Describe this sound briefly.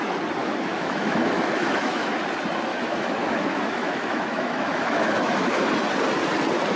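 Lake waves washing onto the shore.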